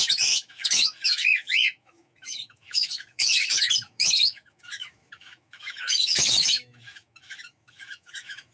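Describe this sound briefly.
Cockatiels calling in repeated bursts of harsh chattering and squawks, broken by short pauses.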